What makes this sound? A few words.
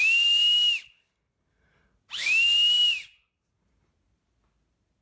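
whistle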